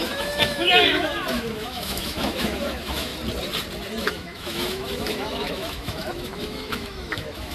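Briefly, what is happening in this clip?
Players' shouts and calls on a jokgu (foot volleyball) court, short and repeated throughout.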